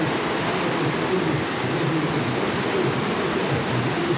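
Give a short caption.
Steady rushing of whitewater rapids in a canoe slalom channel.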